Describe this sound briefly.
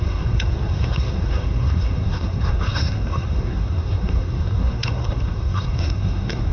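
A person eating roast chicken with his hands: chewing and wet mouth smacks, with irregular sharp clicks as meat is bitten and pulled from the bone, over a steady low rumble.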